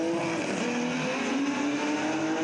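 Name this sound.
race car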